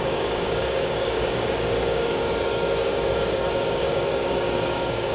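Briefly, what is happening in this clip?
Cordless drill spinning a flex-shaft drain-cleaning cable inside a kitchen sink drain pipe, switched on by wireless remote.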